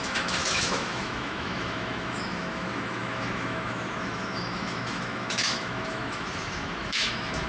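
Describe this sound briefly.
Feral pigeon scrabbling and feeding on a wooden bird feeder.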